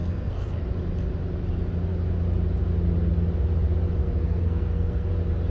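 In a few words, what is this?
machine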